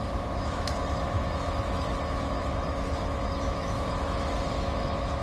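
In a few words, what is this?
diesel locomotive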